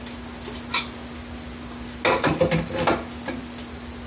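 Metal feed door and firebox of a rocket heater built from a steel well tank clinking and knocking as paper and wood are fed in: one light knock about a second in, then a quick run of sharper clanks about two to three seconds in.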